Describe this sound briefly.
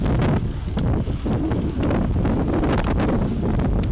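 Wind buffeting the microphone of a camera on a moving mountain bike.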